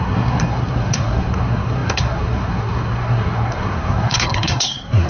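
Light metallic clicks and taps of a telescoping magnetic pickup tool being worked in along a slant six engine's intake manifold, with a quick run of clicks about four and a half seconds in, over a steady low hum.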